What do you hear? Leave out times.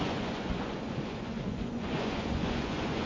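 Severe squall-line wind gusting to about 140 km/h, a loud rushing blast with wind buffeting the microphone.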